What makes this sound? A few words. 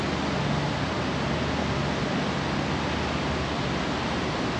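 drone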